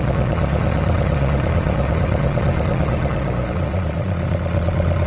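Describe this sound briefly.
Diesel engine running steadily.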